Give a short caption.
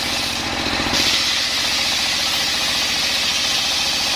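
Homemade engine-driven table circular saw ripping a coconut log lengthwise, the engine running steadily throughout.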